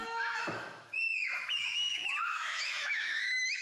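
A small child squealing: long, high-pitched cries that rise and fall, starting about a second in and going on to the end.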